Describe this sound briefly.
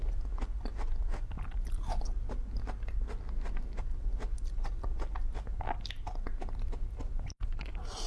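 Close-miked biting and crunching of foam ice: crisp cracking bites and chewing, irregular and continuous.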